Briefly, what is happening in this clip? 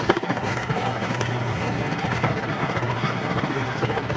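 Plastic knocks and clicks as the bowl and lid are fitted onto a Bosch MCM62020GB food processor.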